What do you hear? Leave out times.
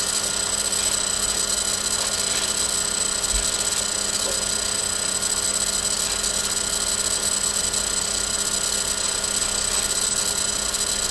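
Steady electrical mains hum, a constant buzzy stack of tones that does not change.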